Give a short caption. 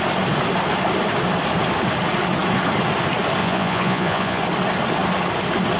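A small mountain stream rushing and splashing over rocks in a steady wash of water.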